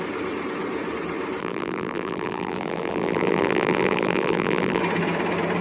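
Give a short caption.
High-speed napkin paper folding machine running with a fast, steady mechanical clatter.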